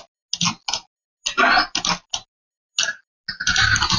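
Computer mouse clicking: about eight short, separate clicks at uneven intervals, then a longer stretch of noise about three and a half seconds in.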